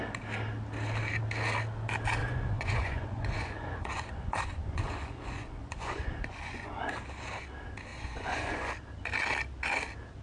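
Steel hand trowel scraping and pushing gritty cold-patch asphalt mix across a cracked blacktop driveway in irregular strokes, working it into the pothole's edges. There is one sharp click about four and a half seconds in.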